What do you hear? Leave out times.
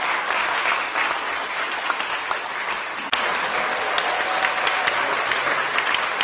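Congregation applauding steadily.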